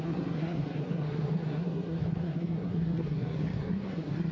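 Quarter midget race cars' small Honda engines running steadily as the cars circle the track, a loud, even drone with no breaks.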